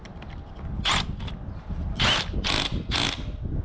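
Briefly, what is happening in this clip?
Power drill running in repeated bursts against a pebbledash masonry wall, its motor whine rising and falling in pitch as it speeds up and slows.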